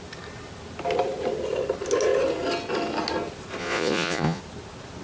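Liquid patina trickling from a small plastic bottle onto a flat steel bar and dripping into a plastic basin, with one sharp knock about four seconds in.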